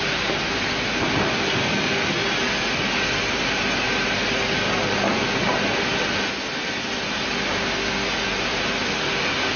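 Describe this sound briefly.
Sawmill bandsaw line running: a steady hiss with a constant low machine hum.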